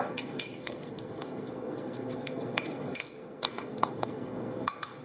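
A spoon stirring a dry spice rub in a small ceramic ramekin, with irregular light clicks and scrapes of the spoon against the bowl.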